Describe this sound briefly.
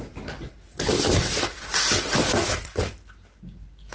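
Paper photo prints and their card packaging being handled and put away.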